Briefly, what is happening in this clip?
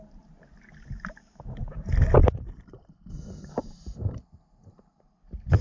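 Scuba diver breathing through a regulator underwater: a short hiss on each inhale.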